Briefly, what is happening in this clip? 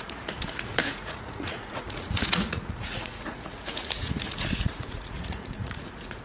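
Cardboard shipping box being opened by hand.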